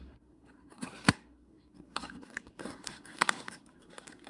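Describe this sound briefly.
Packaging of a disposable vape being handled in the fingers.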